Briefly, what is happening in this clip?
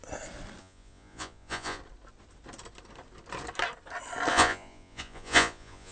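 Hard plastic model-kit sprues and hobby tools being handled and set down on a cutting mat: an irregular string of light clicks, taps and rattles.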